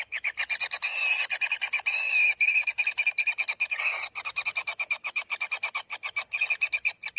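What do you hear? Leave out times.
Kingfisher nestlings calling continuously, a fast, buzzy ticking churr at a steady high pitch, typical of begging chicks.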